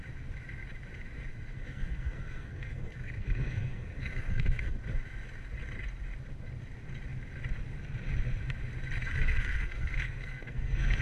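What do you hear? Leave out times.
Skis hissing and scraping over packed, tracked snow on a downhill run, with wind noise on the microphone.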